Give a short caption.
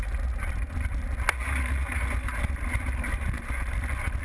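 Mountain bike ridden along a dirt trail, heard through a handlebar-mounted action camera: a steady deep rumble of wind and vibration on the camera over the rolling noise of the tyres on dirt, with small rattles and knocks from the bike.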